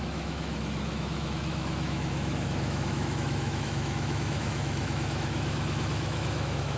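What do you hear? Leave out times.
Carbureted V8 of an older GMC pickup idling steadily, just started on a newly installed MSD multi-spark ignition box with fresh plugs gapped to 0.060 inch.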